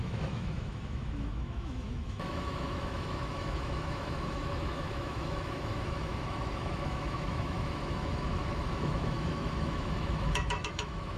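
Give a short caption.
Busy eatery ambience.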